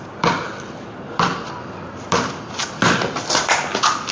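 A basketball bouncing on concrete as it is dribbled, a sharp knock about once a second, followed by a quicker run of lighter knocks and shoe scuffs in the last second or so.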